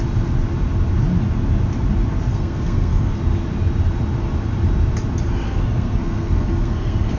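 City bus running, heard from the front of the passenger cabin: a steady low engine and drivetrain rumble with a constant hum and a few faint small clicks.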